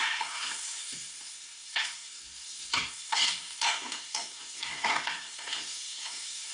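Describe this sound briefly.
Chopped bell peppers and onion sizzling in butter in a griddle pan, with a slotted spatula scraping and turning them in quick, irregular strokes.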